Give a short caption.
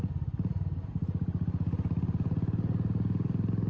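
Royal Enfield Classic 350's single-cylinder engine running through an aftermarket exhaust, heard from the saddle on the move. The note is deep and steady, dipping briefly several times.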